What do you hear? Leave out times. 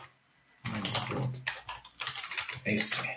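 Typing on a computer keyboard: runs of keystrokes as a terminal command is entered, with a voice murmuring over parts of it.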